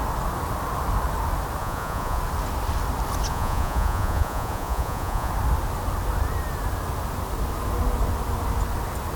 Figsbury Ring, Firsdown, UK - 038 Birds, aircraft, dogs
7 February 2017